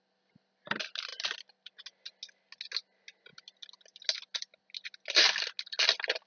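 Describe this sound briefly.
Trading cards and their plastic wrapping being handled, in irregular bursts of crinkling and rustling with small clicks.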